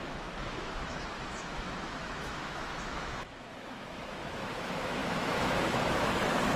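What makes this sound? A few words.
ambient noise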